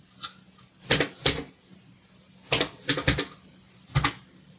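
Keys of a Commodore VIC-20 keyboard clacking as a number is typed in: about six separate keystrokes, unevenly spaced, some in quick pairs.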